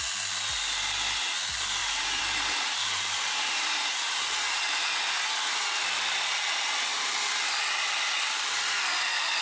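Yofidra 8-inch cordless mini chainsaw with a brushless motor, cutting through wood: a loud, steady run of chain-on-wood noise that starts suddenly and holds without a break.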